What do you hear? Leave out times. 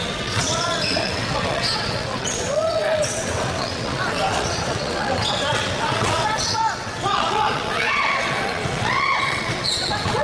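Basketball dribbling and bouncing on a hardwood gym floor during play, with players' voices calling out, all echoing in a large hall.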